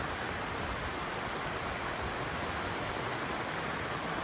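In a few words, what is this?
rain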